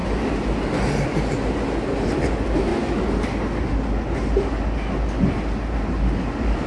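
Subway train running on its rails, heard from inside the car: a steady rumble with a few faint clicks along the way.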